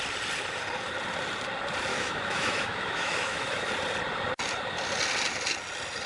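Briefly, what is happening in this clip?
Wood lathe spinning a vase blank while a hand-held turning chisel cuts into it: a continuous rasping, scraping cut that swells and eases many times as the tool is pressed in and backed off.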